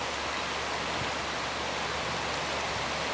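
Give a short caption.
Steady rush of a flooded river's fast current, an even hiss of running water.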